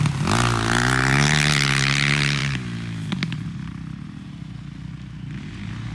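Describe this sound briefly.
Yamaha 450 dirt bike's single-cylinder four-stroke engine revving repeatedly through wheelies, its pitch climbing and dropping several times.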